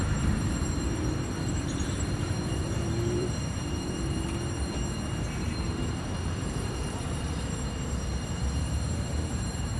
AC 26 - AK 68, Bogotá, Colombia - Tren de la Sabana
Ambiente del paso del tren de la sabana. Grabadora Tascam DR-40 Stereo X\Y por Jose Luis Mantilla Gómez.
3 September 2018, 18:00